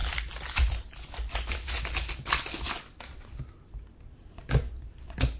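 Trading-card pack wrapper crinkling and cards sliding against each other as they are handled, dense crackling for about three seconds, then a few soft taps near the end.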